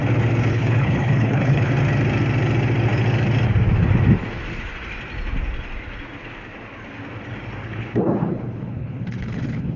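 A steady engine-like drone with an even low pulse, ending with a sudden thump about three and a half seconds in. Quieter background noise follows, with two short louder sounds near the end.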